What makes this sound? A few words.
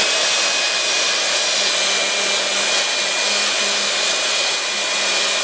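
CNC router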